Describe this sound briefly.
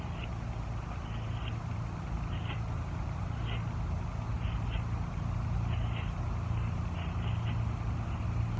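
Manual dethatching rake pulled through the lawn in repeated short strokes.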